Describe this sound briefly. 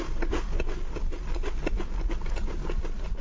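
Crisp chocolate wafer bar bitten and chewed close to the microphone.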